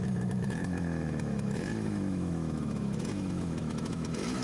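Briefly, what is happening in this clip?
Yamaha RD350 two-stroke parallel-twin engine on contact-breaker points ignition, idling and being blipped.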